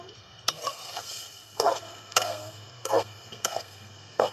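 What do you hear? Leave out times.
A long-handled metal spatula scraping and knocking against an aluminium karahi as bottle-gourd vine tips and potatoes are stirred: about eight strokes, some ringing briefly off the pan, over the low sizzle of the cooking vegetables.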